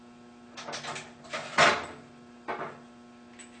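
Metal shop hardware being rummaged and handled: a few separate clattering rattles, the loudest about one and a half seconds in, over a steady low hum.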